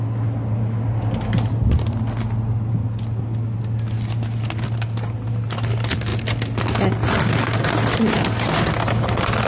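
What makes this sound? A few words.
dog biscuits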